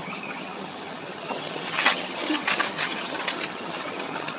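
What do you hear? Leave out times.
Steady, high-pitched insect chorus, a continuous shrill drone.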